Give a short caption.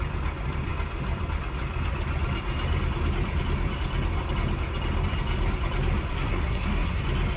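de Havilland Canada DHC-2 Beaver floatplane's nine-cylinder radial engine and propeller running at low power as it taxis on the water, growing steadily louder.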